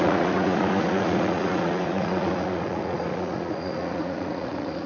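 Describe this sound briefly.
A helicopter's engines and rotor running steadily, with a constant low hum under a dense rushing noise.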